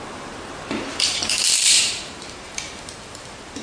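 Clicks and a brief clatter of hand tools being handled, loudest just before halfway, as a yellow snap-off utility knife is taken up from among the pliers and its blade clicked out, then a few faint ticks.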